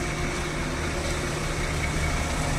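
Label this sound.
concrete pump truck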